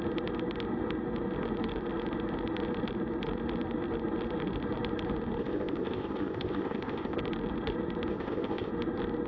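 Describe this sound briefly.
Steady wind and road noise picked up by a camera on a road bike riding at about 30 km/h.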